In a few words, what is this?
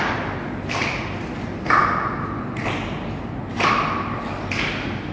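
percussion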